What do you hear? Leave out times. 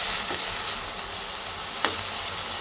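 Chicken pieces frying on onions in a stainless steel pan, a steady sizzle, stirred with a wooden spoon that knocks sharply against the pan a few times.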